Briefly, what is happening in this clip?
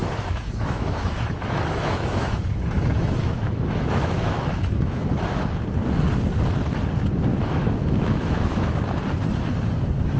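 Strong wind buffeting the camera microphone while skiing fast downhill.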